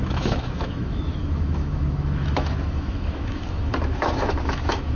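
Handling noise: a few light clicks and knocks as objects are picked up and moved, the sharpest about four seconds in, over a steady low hum.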